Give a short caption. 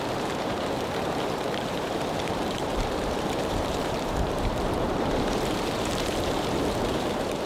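Heavy rain falling on a pickup truck's canopy, heard from inside.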